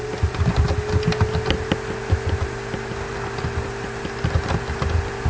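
Computer keyboard typing: irregular key clicks and soft knocks, over a steady electrical hum.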